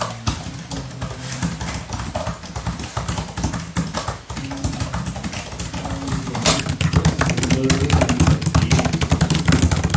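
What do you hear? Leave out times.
Fast typing on a laptop keyboard.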